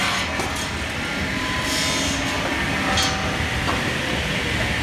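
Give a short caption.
Tractor-driven rotary drum firewood saw running, its blade cutting split logs into short pieces over and over.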